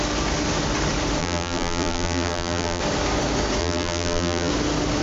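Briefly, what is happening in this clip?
Machinery running steadily: a loud, even drone with a constant hum, and no punching strokes.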